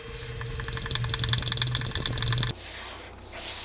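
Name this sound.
power driver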